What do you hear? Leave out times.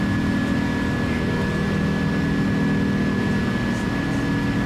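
Cabin noise inside an Airbus A380-800: a steady loud drone of its jet engines and the air rushing past.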